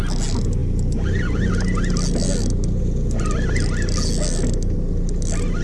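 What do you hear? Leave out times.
Fishing boat's motor running steadily at trolling speed, a low, even hum that stays constant throughout.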